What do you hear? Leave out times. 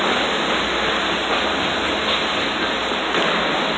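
Steady, loud rushing noise, even throughout with no distinct knocks or rhythm, typical of machinery running in a metal fabrication shop.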